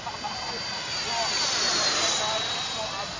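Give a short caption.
Freewing F-22 RC jet's electric ducted fans whining as the model flies past.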